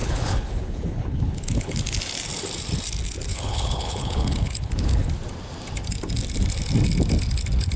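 Wind buffeting the microphone over open water, with a dense run of fine rapid clicks from a baitcasting reel as a heavy fish pulls against the bent rod.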